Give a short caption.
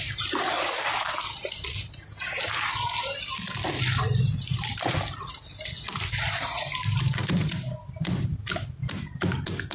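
Hands squelching and squeezing wet sand-and-cement mud in a plastic tub, with water sloshing.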